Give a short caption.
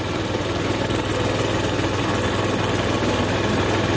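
An engine running steadily at a constant pitch, with no revving.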